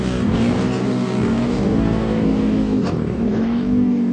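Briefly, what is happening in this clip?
Can-Am Renegade XMR 1000R's Rotax V-twin engine with an MPP exhaust, heard from the rider's seat. It runs at a steady cruise.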